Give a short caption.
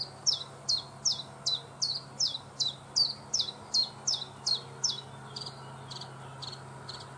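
Common chiffchaff singing.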